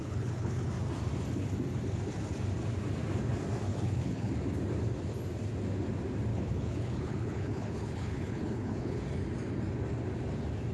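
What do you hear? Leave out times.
Freight train's hopper cars rolling past at close range: a loud, steady rumble and rattle of steel wheels on the rails.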